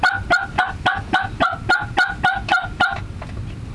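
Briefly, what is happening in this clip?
Turkey yelps.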